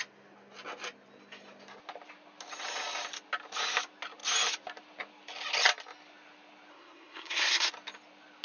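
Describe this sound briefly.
Wood and tools being handled on a workbench.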